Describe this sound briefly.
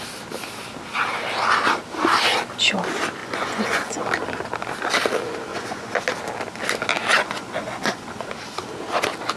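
Fingers handling and opening a small cardboard carton of chest rub: scratchy rustling of the carton.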